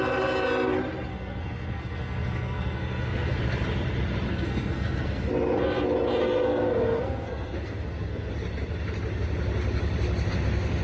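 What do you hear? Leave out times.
A Long Island Rail Road diesel train sounds its horn several times as it passes, mostly in long blasts with one short one. A steady low diesel rumble runs underneath.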